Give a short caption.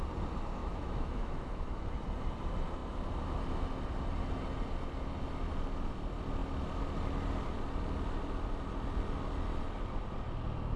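Motorcycle riding along a road: the engine running steadily under heavy wind rush.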